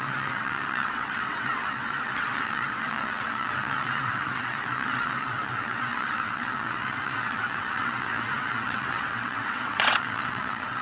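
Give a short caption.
Greater white-fronted geese flying in to their roost: a dense, continuous chorus of honking calls from a large flock.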